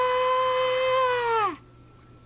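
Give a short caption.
A person screaming.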